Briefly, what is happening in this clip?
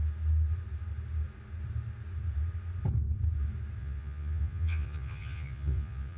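Chevrolet Nova's engine idling, heard at its dual tailpipes.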